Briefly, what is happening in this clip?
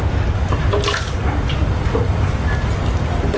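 Thick soup being ladled from a pot into a blender jug: liquid splashing and dripping, with a few light clinks of the ladle against the pot and jug, over a steady low hum.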